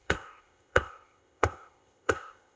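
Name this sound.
chopping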